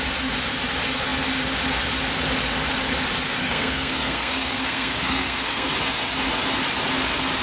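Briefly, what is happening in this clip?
Steam locomotive Wee Georgie Wood letting off steam in a steady, unbroken hiss, with a faint steady hum underneath.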